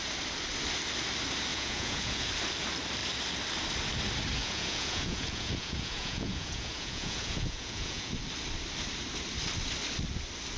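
Large whirlpool over a lock's underwater filling intake, churning and rushing steadily as river water is sucked down to fill the lock chamber, with a rough rumble underneath that wind on the microphone adds to.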